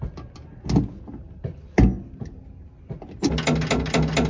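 A few knocks and one loud, sharp thud, then about three and a half seconds in a machine starts running with a rapid, even clatter.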